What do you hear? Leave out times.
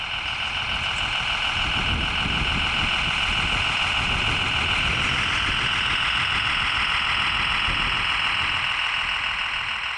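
Simulated Unimog truck engine sound from a Servonaut SM3 sound module, played through the RC truck's small on-board speaker. Its pitch rises and falls with the throttle.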